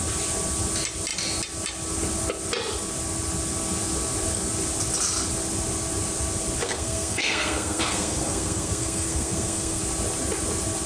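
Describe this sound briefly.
Foundry workshop noise.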